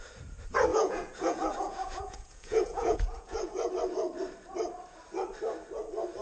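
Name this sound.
dog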